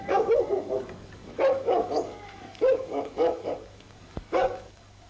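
A dog barking repeatedly in short, loud barks at irregular intervals. The barks stop a little before the end.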